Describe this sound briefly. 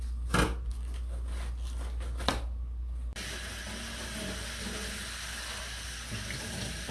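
A couple of light knocks.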